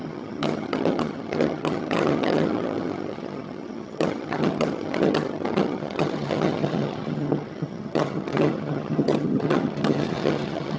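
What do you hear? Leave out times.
Fireworks going off nonstop.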